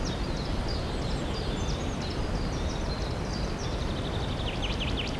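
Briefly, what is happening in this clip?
Wild birds singing: scattered short high chirps throughout.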